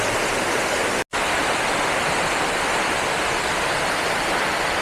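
Steady rushing of a waterfall pouring into a pool, with a split-second break in the sound about a second in.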